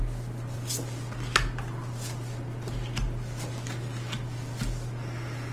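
A deck of tarot cards being handled: scattered soft clicks and snaps of card stock, the strongest right at the start, then several fainter ones about a second apart, over a steady low hum.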